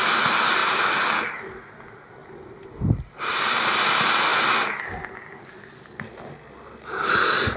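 Vaping on a brass Illuminatus clone mod with a Quasar dripping atomizer: a breathy hiss of draw and exhale about two seconds long, a soft knock, a second hiss of about a second and a half, and a short one near the end.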